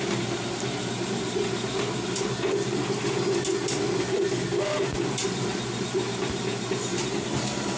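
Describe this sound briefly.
FlashForge dual-extruder 3D printer printing: its stepper motors sing in short tones that keep changing pitch as the print head and bed move, over the steady hiss of its cooling fans, with a few sharp clicks.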